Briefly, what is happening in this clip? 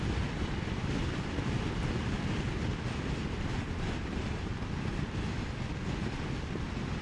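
Wind rushing over the microphone of a moving Vespa scooter, over the scooter's engine and tyre noise.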